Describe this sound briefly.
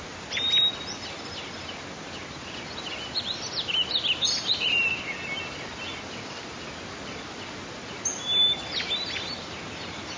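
Songbirds singing.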